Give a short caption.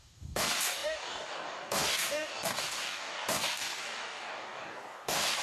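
Six AR-15 rifle shots in 5.56 fired at an uneven pace, each ringing out with an echo. A short ring from the steel target follows some of them.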